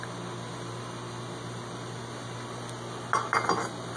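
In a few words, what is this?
clutch parts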